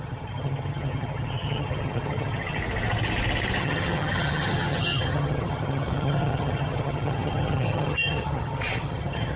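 Motorcycle engine running at low speed in slow town traffic, with the hum of surrounding vehicles. The noise swells about four to five seconds in, and there is a short sharp sound near the end.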